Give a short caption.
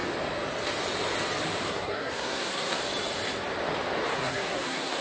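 Steady machinery noise of a robotic car-body assembly line: industrial robots and fixtures running under a constant hiss, with scattered faint clicks.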